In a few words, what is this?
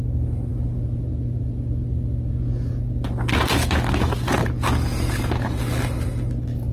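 paper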